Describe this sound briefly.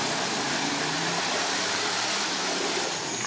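Rock crawler buggy's engine revving up and down again and again as it crawls over rocks.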